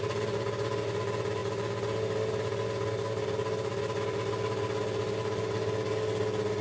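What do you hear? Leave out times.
Brabham BT52's BMW M12/13 1.5-litre turbocharged four-cylinder Formula One engine idling steadily, heard close up at the open engine bay.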